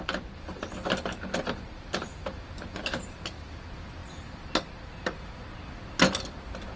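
Scattered metallic clicks and clinks of a ratchet and loosened bolts as bolts are taken off the engine's valve cover, with a quick run of clicks about a second in and a sharper knock near the end.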